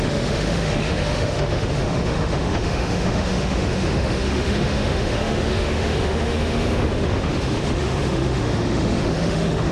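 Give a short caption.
Racing kart engine heard from onboard at race pace. Its pitch climbs repeatedly and drops as the throttle is opened on straights and lifted for corners.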